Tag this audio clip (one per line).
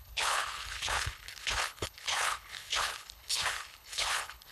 steps
walk
footsteps
walking
step
sand
gravel